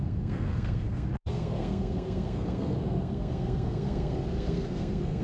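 Kubota compact track loader's diesel engine running steadily. The drone cuts out for an instant about a second in.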